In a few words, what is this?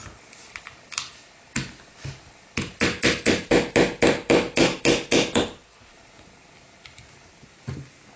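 tapping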